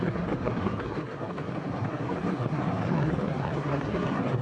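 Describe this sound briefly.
Motorcycle riding at speed through heavy rain: a steady rush of wind and rain on the microphone and wet-road noise, with the engine running underneath.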